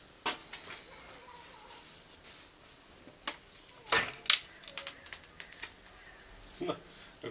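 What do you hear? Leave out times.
Handling noise from work on a bicycle bottom bracket: scattered metallic clicks and knocks.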